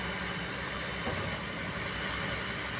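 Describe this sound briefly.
Diesel engines of Kobelco hydraulic excavators running steadily under working load.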